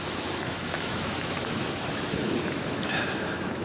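Wind on the microphone over steady outdoor street noise, with a few faint ticks.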